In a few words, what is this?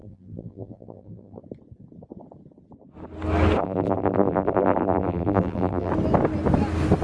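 motorboat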